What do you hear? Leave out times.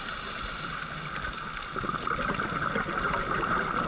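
Underwater ambience picked up by a GoPro in its waterproof housing.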